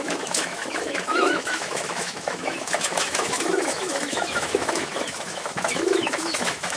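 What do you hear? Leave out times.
Domestic pigeons cooing over and over among a flock of chickens and pigeons, with wing flaps and scattered short clicks.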